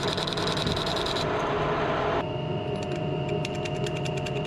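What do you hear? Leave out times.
Machine tool in a metalworking shop running with a steady hum.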